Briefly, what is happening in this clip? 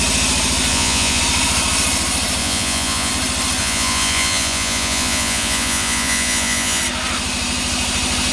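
Band sawmill running steadily, its blade ripping a plank of sengon wood lengthwise, with a hiss of cutting over the machine's steady drone.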